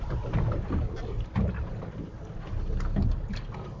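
Wind buffeting the microphone and water sloshing against a fishing boat's hull on open sea, an uneven low rumble with scattered knocks, the sharpest about one and a half seconds in.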